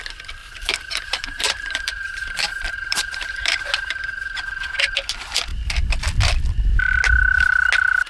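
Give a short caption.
Aluminium frame poles of a Nemo Moonlite Elite reclining backpacking chair clicking and clinking as they are snapped together and fitted to the seat, many quick metallic rattles. A thin steady high tone runs behind them.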